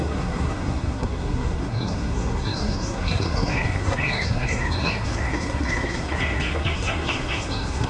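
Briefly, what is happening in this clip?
Small birds chirping over a steady rush of running water.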